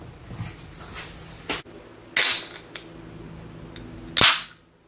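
Two sharp, close-up cracks about two seconds apart; the second is the pull-tab of a drink can being snapped open, with a brief hiss after it.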